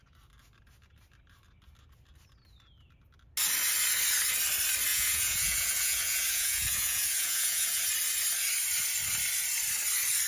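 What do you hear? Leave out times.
Steam cleaner jetting steam from its nozzle.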